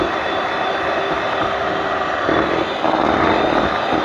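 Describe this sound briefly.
Electric hand mixer beating eggs and sugar in a stainless steel bowl to a fluffy foam. A few clicks come first.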